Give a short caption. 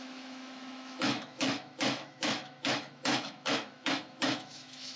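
Hammer striking the sheet-steel seam of a Ford Mustang's inner fender apron, shaping the clamped flange for welding.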